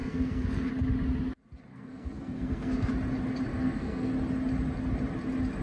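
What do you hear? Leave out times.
Wood lathe running with a steady hum, turning a hollow mahogany barley-twist workpiece.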